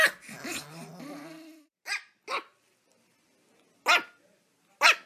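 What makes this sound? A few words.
dog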